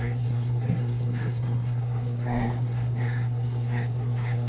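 A baby of almost five months mouths its fist and gives one brief coo about halfway through. Light toy rattling sounds now and then, over a steady low hum.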